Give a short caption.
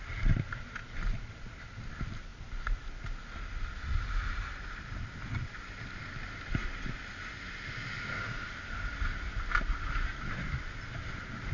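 Wind buffeting the camera microphone on a moving chairlift: an uneven low rumble under a steady high hum from the lift, with a few short clicks.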